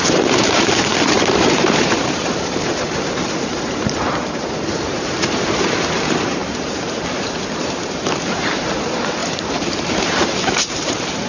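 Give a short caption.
A flock of feral pigeons feeding close by, cooing, with two loud flurries of wing flapping.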